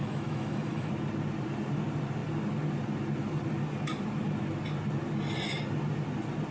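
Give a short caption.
Plates and a knife clinking and knocking on a countertop as vegetables are cut and laid out on plates.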